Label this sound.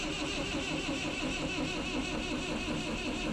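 diesel engine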